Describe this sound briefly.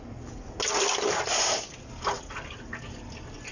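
Gear oil running out of a rear differential as it is drained: scattered faint ticks.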